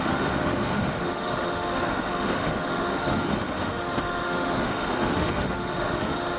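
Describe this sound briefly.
Ranger FPV model plane's electric motor and propeller running at a steady cruise throttle: a multi-tone whine over rushing air, recorded by the plane's onboard camera.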